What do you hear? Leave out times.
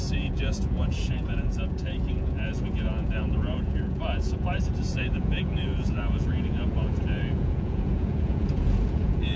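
A man talking over the steady low drone of a semi-truck's engine and road noise inside the moving cab.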